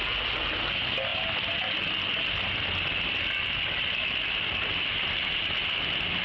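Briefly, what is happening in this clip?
Heavy machinery running steadily: a loud, unbroken mechanical noise with a low hum underneath.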